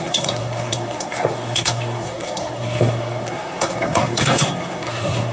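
A slotted spoon clinking and knocking against a metal roaster pan as wet potato chunks are dropped into it, with a few sharp clinks and a cluster of knocks about four and a half seconds in.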